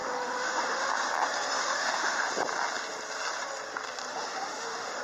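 Komatsu PW150 wheeled excavator's diesel engine running while the machine drives, with a faint whine gliding in pitch and a single knock about halfway through.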